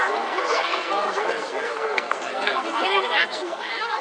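Several people talking and calling out at once, their voices overlapping into chatter with no single voice standing clear.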